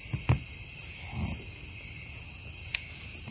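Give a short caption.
Night insect chorus.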